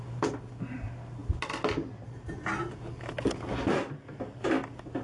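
About half a dozen sharp, irregular metal clinks and knocks from a screwdriver working the hook drive gear's set screws and from handling the cast-iron Juki LU-562 walking-foot industrial sewing machine.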